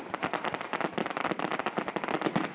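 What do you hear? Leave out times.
Fireworks display finale.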